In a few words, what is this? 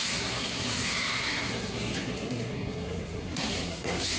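knocks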